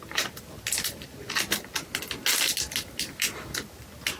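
A crinkly plastic snack packet being handled and squeezed in the hands: irregular crackles and rustles, with a louder crinkle about two and a half seconds in.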